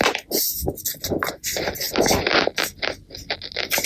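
A plastic wet cat food pouch being torn open across its top by hand, a run of short crinkling, tearing rasps.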